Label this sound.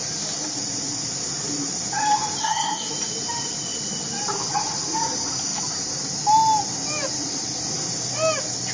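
monkey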